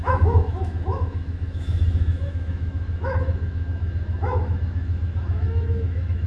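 A dog barks several times in short, sharp barks over a steady low rumble.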